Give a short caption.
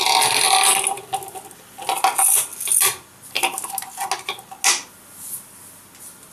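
Small toy fighter jets being picked up and set down on a hard surface: irregular clicks, taps and short bursts of clatter with quiet gaps between.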